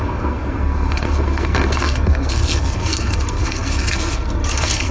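Paper straw wrapper crinkling and tearing as a drinking straw is pulled out of it, in short crisp rustles. Under it is the steady low hum of the car's engine and air conditioning, with a soft knock about two seconds in.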